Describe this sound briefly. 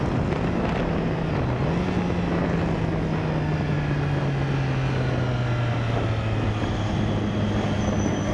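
Motorcycle engines. First one engine slows from highway speed, its pitch falling steadily over wind rush.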